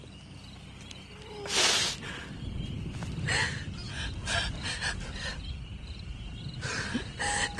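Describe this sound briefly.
A person's sharp, breathy intakes of breath in distress.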